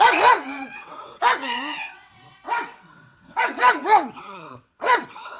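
Pug barking repeatedly, about nine barks in short groups: three quick barks, two single barks, three quick barks again, then one more. Each bark rises and falls in pitch.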